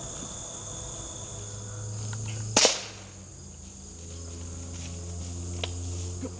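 A single sharp shot from a .22 Umarex pellet air rifle about two and a half seconds in, over a steady chorus of crickets and other insects.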